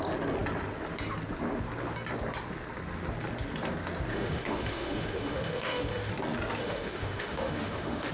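Purnam burelu (sweet balls dipped in urad dal and rice batter) deep-frying in hot oil in an iron kadai: a steady bubbling sizzle full of small crackles. A few sharper clicks stand out, the loudest about five and a half seconds in.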